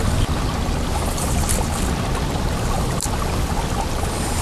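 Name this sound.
water splash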